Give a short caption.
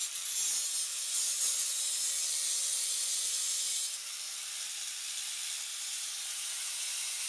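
Angle grinder running and grinding steel held in a bench vise: a steady motor whine under a loud grinding hiss.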